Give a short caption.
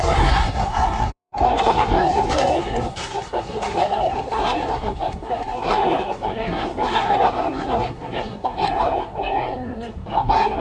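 A mixed flock of Canada geese and trumpeter swans honking continuously, many overlapping calls at once.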